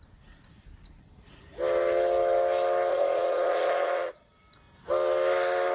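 Steam locomotive whistle sounding two long blasts, each a chord of several steady tones, the first about one and a half seconds in and the second starting near the end. A faint low rumble comes before them.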